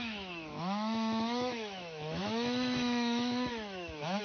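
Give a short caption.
Ported two-stroke chainsaw (a 4910) run hard while bucking logs. The engine revs up high over and over and drops back between cuts, as the chain cuts into the wood.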